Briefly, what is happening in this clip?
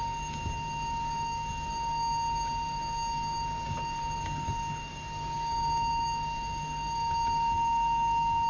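Steady, unbroken audio test tone with faint overtones, the tone used to modulate the CB transmitter while its FM deviation is checked and set.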